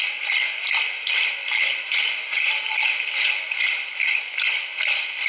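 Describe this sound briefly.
Concert audience applauding.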